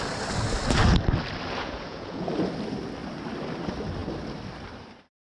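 Steady rush of creek water with wind buffeting the microphone, and a loud knock about a second in. The sound cuts off abruptly shortly before the end.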